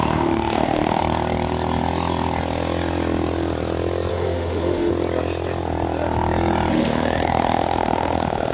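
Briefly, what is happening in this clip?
Small motorcycle engine running continuously under load, heard from the pillion seat as the bike climbs a steep track; its note rises and falls a little with the throttle.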